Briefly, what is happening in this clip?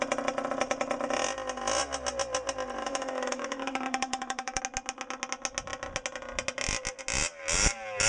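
Derbi Senda DRD Racing 50 SM's 50 cc two-stroke single running with its exhaust pipe fitted but no silencer: a steady, rapid idle.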